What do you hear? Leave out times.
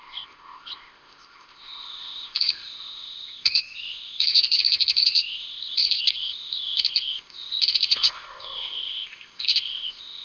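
Outdoor animal chorus: many short chirps and croaks over a dense chatter.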